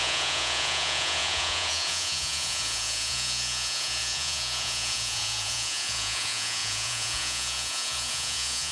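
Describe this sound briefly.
Small table saw running and cutting through a wooden board, loud and continuous.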